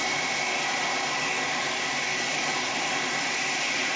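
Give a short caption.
Jet noise from a Boeing 777 climbing away after takeoff, a steady hiss with a high whine.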